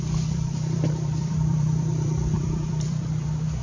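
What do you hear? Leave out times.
Steady outdoor background noise.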